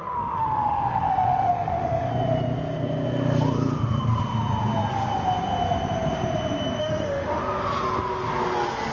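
Siemens Combino NF12B tram's traction drive whining as the tram slows: three long falling sweeps in pitch, each jumping back up and falling again, over a low rumble of wheels on rails.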